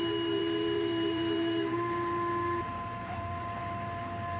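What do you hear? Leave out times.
Deck machinery on a fishing boat during tuna unloading, running with a steady whine of several tones that wavers in pitch now and then.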